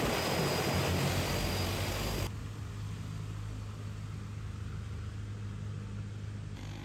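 DJI Agras T40 agricultural drone's rotors spinning at speed close by: a loud rushing whir over a steady low hum, with rotor wash buffeting the microphone. About two and a half seconds in, the sound drops suddenly to a quieter steady drone hum.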